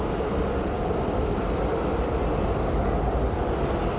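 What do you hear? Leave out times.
Metro train in motion: a steady rumble and rush of running noise with no break.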